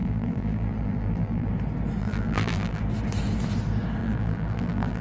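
A steady low hum of background noise, with a brief rustle of the camera being handled a little past halfway and a faint click near the end.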